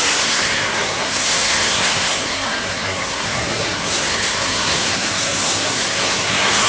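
Overhead carcass rail conveyor in a slaughterhouse running, with a steady machine hum and faint metal squeals now and then from the trolleys carrying hanging beef carcasses.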